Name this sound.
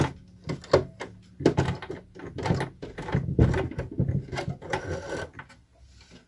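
sewing machine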